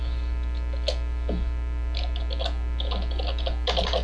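Computer keyboard typing: a scattered run of quick, faint key clicks, loudest in a cluster near the end, over a steady low mains hum.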